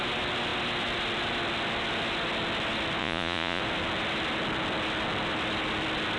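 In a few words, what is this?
model airplane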